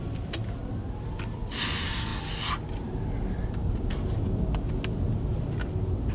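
Wind rumbling low on the microphone, with a few faint taps and a hissing scuff lasting about a second, about two seconds in: a climber's hands and rock shoes working on the boulder in a low start.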